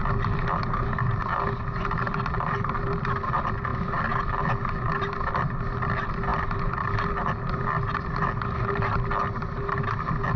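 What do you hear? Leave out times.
Mountain bike ridden uphill over rough grass, rattling and clicking with many small knocks over a constant rolling and wind noise, with a steady hum underneath.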